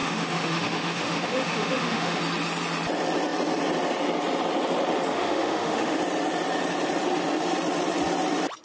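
Electric blender motor running at speed, grinding soaked urad dal and water into a thick batter. Its sound changes about three seconds in, when a steady low hum drops out, and it stops about eight and a half seconds in.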